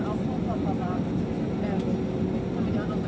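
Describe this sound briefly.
Airliner cabin noise while taxiing: a loud, steady hum of the jet engines and air system with a steady tone running through it, and voices talking over it.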